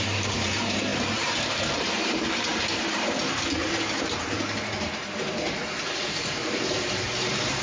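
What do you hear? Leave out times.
N-scale model train running along the track: a steady rolling hiss of the wheels on the rails with a low motor hum.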